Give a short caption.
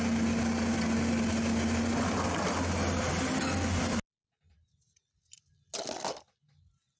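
Large Caterpillar crawler bulldozer's diesel engine running steadily under load as it pushes boulders.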